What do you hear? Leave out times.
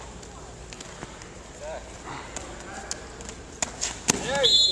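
Wrestlers' shoes and bodies working on a gym mat, with scattered thuds and clicks and background crowd voices.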